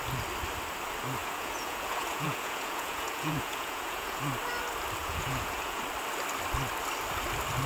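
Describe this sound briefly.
Shallow river water flowing steadily and sloshing around wading legs.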